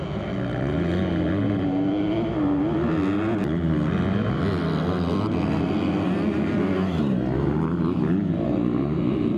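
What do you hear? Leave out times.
Motocross dirt bike engines racing, more than one bike at once, their pitch rising and falling over and over as the riders work the throttle and shift through the corners.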